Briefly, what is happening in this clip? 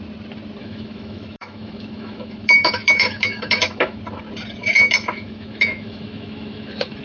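Metal spoon clinking against ceramic crockery (mug and plate).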